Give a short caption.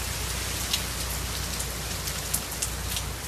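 Freezing rain falling steadily on ice-coated pine trees, a continuous hiss broken by scattered sharp ticks and clicks of drops and bits of ice striking.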